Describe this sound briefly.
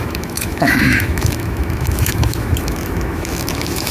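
Crunching and crackling close to the microphone, typical of someone eating a crunchy snack.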